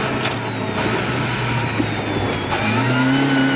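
Lada 1200's inline-four rally engine running hard inside the cabin. Its note slowly falls, then changes about three seconds in to a new, stronger note as the car goes into a sharp right-hand corner on snow.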